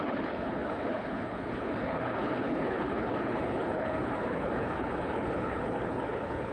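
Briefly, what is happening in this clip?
Jet noise from the four GEnx-2B turbofans of a Boeing 747-8 climbing out after takeoff: a steady, broad rushing sound that eases slightly as the aircraft recedes.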